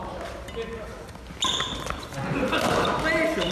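Badminton rackets striking a shuttlecock in a rally: sharp hits in the second half, the loudest about one and a half seconds in, several with a brief high ring from the strings.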